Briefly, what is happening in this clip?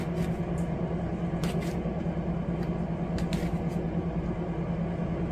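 Pounded, spongy eggplant being torn into strips by hand: faint, scattered soft tearing and squishing sounds over a steady low hum.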